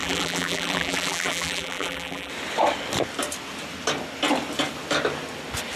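Chickens pecking and scratching in wood-shaving litter: a rustle through the first couple of seconds, then scattered sharp pecking taps.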